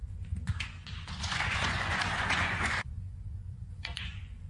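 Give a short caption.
Snooker balls clicking: the cue tip striking the cue ball and balls knocking together, a few sharp clicks.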